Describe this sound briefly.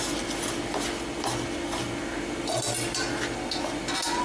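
Hands mixing crumbly rice-flour dough in a stainless steel bowl: scattered clinks and knocks of fingers and bowl against metal.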